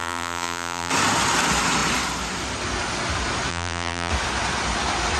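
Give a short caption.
Marx 1829 plastic toy steam locomotive running with its tender and passenger cars: a steady electric-motor whir and wheel rumble on the track.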